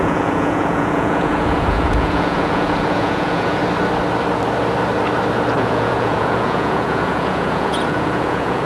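Ikarus coach's diesel engine idling: a steady, even hum with no change in speed.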